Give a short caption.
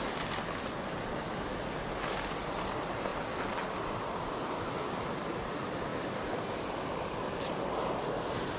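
A small, shallow river rushing over rocks in a riffle.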